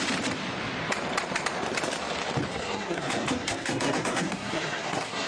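Sustained gunfire: many shots in quick, irregular succession, as from automatic weapons, over a continuous dense background noise.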